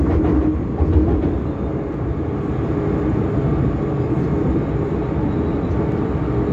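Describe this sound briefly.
MTR Kwun Tong Line M-Train, a Metro-Cammell electric multiple unit, running along the line, heard from inside the passenger car as a steady rumble of wheels on rails.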